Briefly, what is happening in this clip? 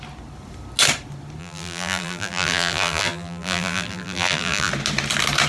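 Paper envelope and its contents being handled: rustling and crinkling.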